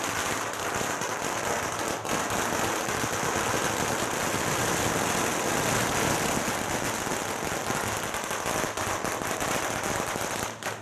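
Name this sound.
firecrackers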